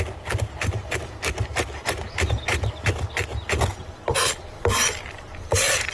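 A large cleaver chopping walnuts on a wooden cutting board: quick, even knocks of the blade on the board, about three to four a second, with a few longer scraping strokes near the middle.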